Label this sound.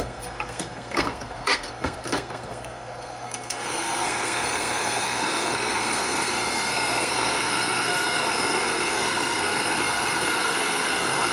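heat gun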